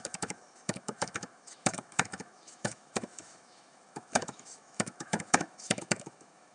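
Computer keyboard being typed on: quick runs of key clicks with short pauses between them.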